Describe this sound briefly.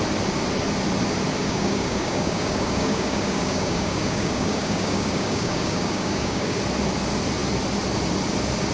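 Steady, even noise of a running electro-galvanizing wire production line, with a low steady hum beneath it and no distinct knocks or changes.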